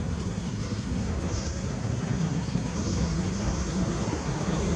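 Outdoor ambience: a steady high hiss over a low hum, with a few short high chirps scattered through.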